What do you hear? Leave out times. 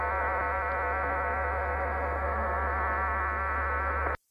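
US Air Force voice-frequency telegraphy data multiplex signal as heard on a radio: many steady audio tones sounding at once, a dense buzzing chord over a low hum.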